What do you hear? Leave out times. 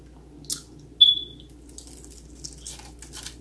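Soft eating sounds of someone biting and chewing a fried chicken wing: scattered small clicks and mouth noises.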